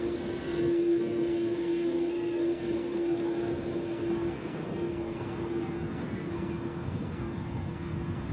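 Jet airliner engines: a steady, loud jet noise with a droning hum, as an Airbus A320 at takeoff power rolls down the runway and lifts off. The hum fades gradually over the second half.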